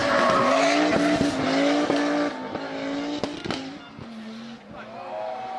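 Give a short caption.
Rally cars powersliding one after another through a tight corner: engines revving hard, pitch rising and falling with throttle and gear changes, with tyre squeal.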